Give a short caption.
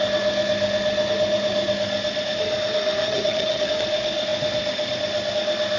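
Lego Technic electric motor and plastic gears turning an egg-painting turntable at a steady speed, giving a constant mechanical whine.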